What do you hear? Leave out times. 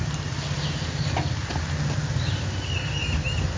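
Heavy sacks of dry fodder being hauled off a trolley.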